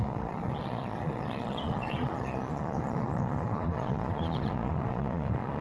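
Bulbul calling: faint scattered chirps, then two short, sharp calls close together near the end, over a steady low background noise.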